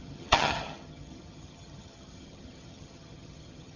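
A single sharp bang about half a second in, dying away within half a second, over quiet room tone.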